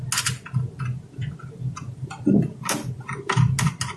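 Small metal tool clicking and scraping against a battery terminal connector while soldering paste is dabbed on it before soldering. Faint, irregular clicks, the sharpest about three seconds in.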